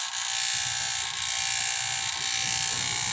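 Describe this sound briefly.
Electric hair clippers buzzing steadily as they cut a man's hair.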